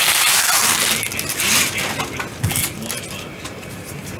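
Plastic trading-card pack wrapper crinkling and crumpling loudly for about a second, then fainter rustles and light clicks of cards being handled.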